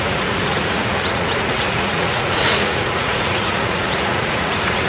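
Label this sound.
outdoor ambience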